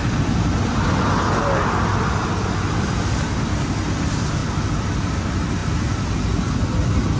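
Steady low rumble of road traffic, with a car passing about a second in.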